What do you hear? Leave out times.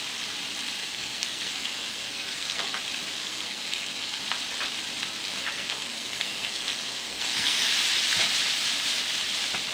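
Steady, faint hiss with a few soft ticks.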